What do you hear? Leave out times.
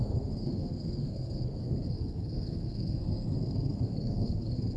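Storm wind blowing across the microphone, a rushing that swells and eases, with a steady high pulsing insect chorus above it.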